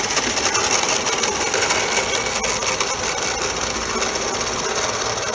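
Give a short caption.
Accucraft live steam garden-railway tram engine running with a rapid, steady beat of exhaust and wheel clicks.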